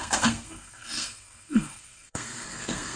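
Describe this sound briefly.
Wooden spatula stirring chopped onion and green peppers in a hissing frying pan, with short scrapes and knocks against the pan.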